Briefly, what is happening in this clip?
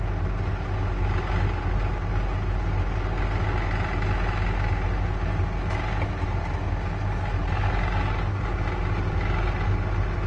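Steady mechanical drone, like a motor or fan running, with a low hum.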